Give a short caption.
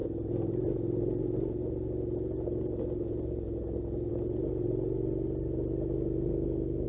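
Honda NC700 motorcycle's parallel-twin engine running steadily at low road speed on a rough gravel track.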